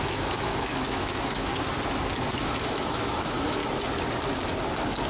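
G-scale model freight train rolling along outdoor garden-railway track, its wheels clicking irregularly over the rail joints over a steady running rumble, with a bird calling.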